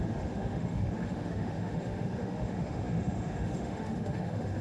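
Steady cab noise of a semi truck cruising at highway speed: a low rumble of the diesel engine and tyres on the road.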